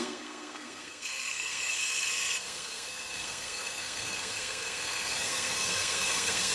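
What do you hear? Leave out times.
Steam locomotive SP&S 700 venting steam around its running gear and cylinders in a loud, steady hiss.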